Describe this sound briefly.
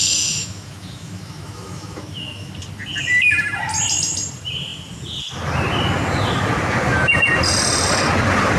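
Birds chirping, with short high calls in a few clusters.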